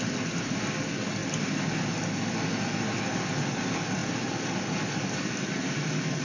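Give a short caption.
Steady rush of water churning in a wet bench's quick dump rinse (QDR) tank during its rinse cycle.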